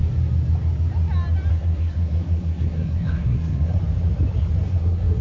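A loud, steady low rumble with faint distant voices.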